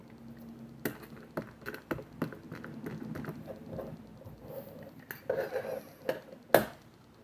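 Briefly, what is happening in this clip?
Handling of a clear acrylic stamping platform and a rubber stamp: scattered plastic taps, clicks and rubbing.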